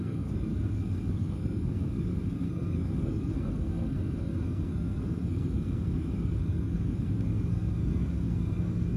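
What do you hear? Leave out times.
Cabin noise of a Boeing 737-700 on approach, heard from a window seat over the wing. The CFM56-7B engines and the airflow make a loud, steady low rumble with a constant hum.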